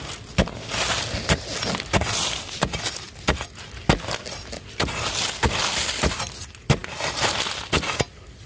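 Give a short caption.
Metal blade of a long-handled digging tool chopping and scraping into dry, crumbly soil among dry leaves.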